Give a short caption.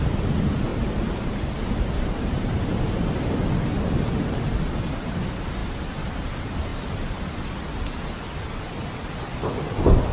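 Steady rain with rolling thunder.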